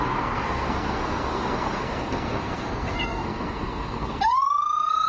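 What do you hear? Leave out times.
A 2022 Pierce Enforcer fire engine's diesel running as it pulls out of the station.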